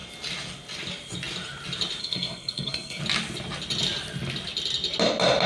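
Wire whisk stirring thick flour batter in a stainless steel bowl, with soft scraping at first. Near the end comes a quick run of sharp metal clinks, several a second, as the whisk strikes the bowl.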